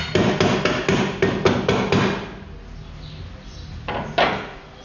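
A quick run of about eight sharp hammer blows, roughly four a second, on the scooter's CVT transmission cover, then two lighter knocks near the end.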